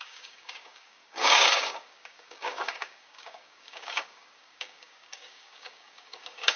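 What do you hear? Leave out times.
Toy buses clicking and knocking against each other and the cardboard box as they are picked up and handled.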